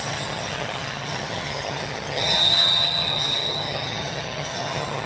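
Basketball game in a gym: a ball bouncing over a murmur of crowd noise, and a referee's whistle blowing one long, steady, high blast of about two seconds starting a little before halfway through.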